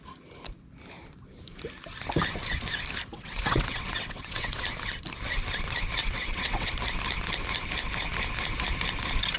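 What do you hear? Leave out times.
Shimano Vanford spinning reel being cranked to work a jig.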